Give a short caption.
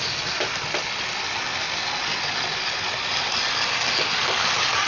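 Model BR Standard Class 5 steam locomotive and coaches running on a model railway track: a steady hissing rumble of wheels and motor that grows louder as the train comes close, with a few sharp clicks over the rail joints.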